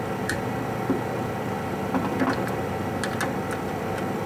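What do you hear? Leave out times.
Light clicks and ticks of an Allen wrench working the stencil screws on a metal BGA reballing jig.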